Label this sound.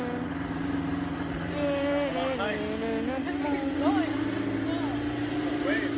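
boat engine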